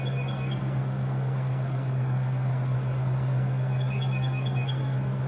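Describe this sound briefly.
Steady low buzzing hum of a honeybee colony at an open hive.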